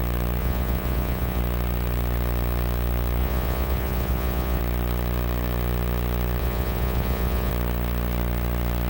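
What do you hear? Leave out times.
Steady low electrical hum with hiss on an otherwise silent soundtrack, unchanging throughout.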